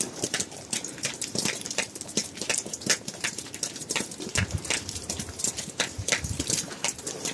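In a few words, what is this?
rain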